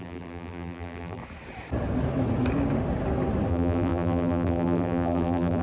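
Street ambience with some wind on the microphone. About one and a half seconds in it cuts abruptly to a louder, steady low rumble of a moving walkway running through a long underground corridor.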